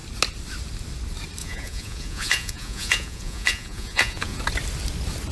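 Kindling being split by hand at a campfire: a light tap, then four sharp, ringing knocks of a tool on dry wood, about two a second.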